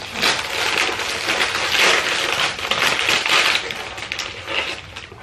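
Clear plastic cookie sleeve crinkling and crackling as it is pulled open by hand. The crackling dies down about four and a half seconds in.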